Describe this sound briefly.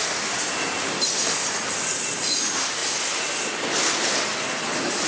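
Double-stack container well cars of a freight train passing: a steady, loud rolling rumble of steel wheels on rail, with thin high wheel squeal that comes and goes.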